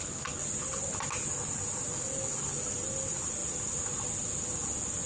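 Steady, high-pitched drone of insects calling in summer vegetation. Three sharp clicks cut through it, one about half a second in and two in quick succession just after a second.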